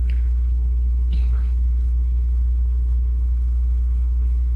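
Steady electrical mains hum with a stack of harmonics, constant throughout, with two faint brief sounds early on.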